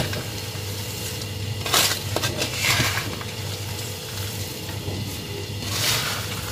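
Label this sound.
stirring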